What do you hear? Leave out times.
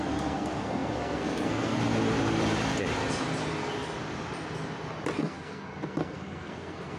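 A few sharp clicks and taps from multimeter test probes and leads being handled.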